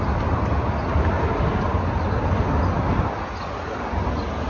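Busy city street ambience: steady road-traffic noise with a strong low rumble, which eases briefly about three seconds in before picking up again.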